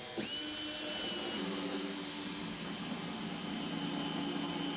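Makita cordless drill-driver driving a SPAX partial-thread wood screw through a plywood board into a timber stud. The motor spins up within the first half second, then runs at a steady high whine.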